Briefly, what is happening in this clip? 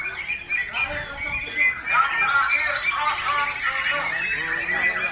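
Many caged white-rumped shamas (murai batu) singing at once.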